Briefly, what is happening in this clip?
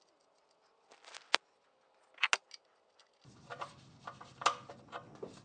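Scattered small metallic clicks and taps as the oil drain plug is threaded back into the oil pan and an 8 mm Allen wrench is fitted to it and turned, a few of the clicks sharper than the rest.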